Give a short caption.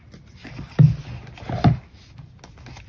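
Paper and card rustling and scraping as a die-cut card is slid into a card pocket of a notebook, in a string of short scrapes.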